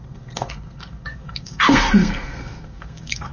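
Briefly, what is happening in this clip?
A person chewing and biting into a burger close to the microphone: soft, wet chewing with small mouth clicks.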